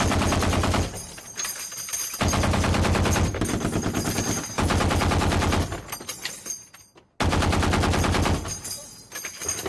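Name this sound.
machine gun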